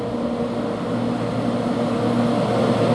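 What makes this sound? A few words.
freight train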